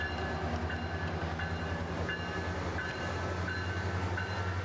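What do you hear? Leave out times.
Metrolink MP36PH diesel locomotive and its bilevel commuter cars moving past, the engine running with a steady low drone.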